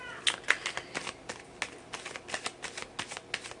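Tarot cards being shuffled by hand, faint, as a run of soft card clicks. Right at the start a cat gives one short meow that rises and falls.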